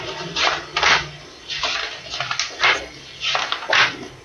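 Rustling and knocking from a book being handled: a few short, sharp sounds, roughly a second apart.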